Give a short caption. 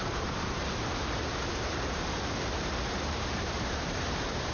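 180 hp Cessna 172's engine and propeller running in flight, heard from a wing-strut camera: a heavy, even rush of airflow.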